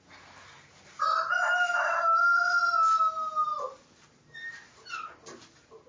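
A rooster crowing once, a long call held for nearly three seconds that drops in pitch at its end, followed by a few short, quieter sounds.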